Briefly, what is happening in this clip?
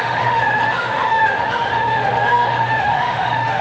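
Old sectional garage door rolling up with steady squealing and creaking of metal on metal, over a steady low hum.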